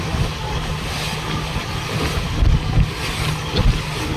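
Boat engine running steadily at sea, with water rushing along the hull. A few sudden low thumps of wind hit the microphone in the second half.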